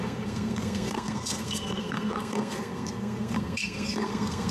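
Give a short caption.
Tennis rally on a hard court.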